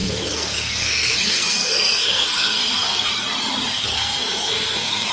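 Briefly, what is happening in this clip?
A heavy lathe running steadily as it turns a large steel roller, a continuous mechanical noise.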